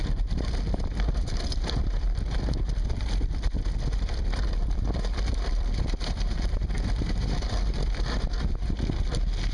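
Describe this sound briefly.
Off-road handbike's tyres rolling and crunching over a gravel track, mixed with heavy wind rumble on the handlebar-mounted camera's microphone and constant small rattles and knocks.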